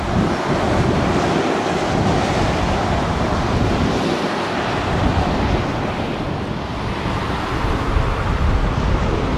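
Wind buffeting the microphone in an uneven, gusty rumble over the steady noise of an airBaltic Airbus A220-300 taxiing past on its Pratt & Whitney geared turbofans.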